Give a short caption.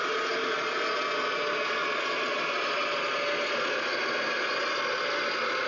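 Radio-controlled scale Volvo A45G articulated dump truck driving, with a steady engine-like running sound that holds at an even level.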